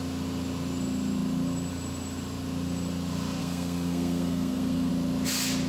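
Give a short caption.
Stockholm metro C6 train running, heard from inside the car.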